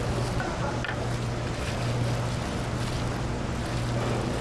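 A steady low mechanical hum over a general background rush, with one sharp tap of the kitchen knife against the cutting board about a second in as the gimbap roll is sliced.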